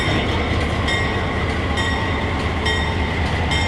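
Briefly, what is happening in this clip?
Passenger coaches and an EMD GP9RM diesel locomotive rolling past at low speed, with the diesel engine's steady low rumble and the wheels clattering over the rails. A bell dings at a steady rate over the train noise.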